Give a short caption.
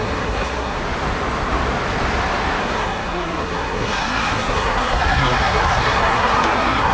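City street traffic heard from a moving bicycle, with cars passing over a steady low rumble.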